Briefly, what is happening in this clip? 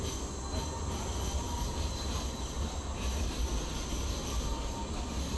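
Sydney light rail tram passing close by at low speed, a steady low rumble with faint thin whining tones from its motors and wheels.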